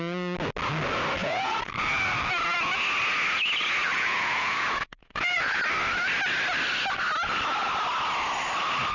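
A person's high-pitched, wavering wail or scream, distorted through GarageBand's Bullhorn voice effect. It cuts out for a moment a little past halfway, then carries on.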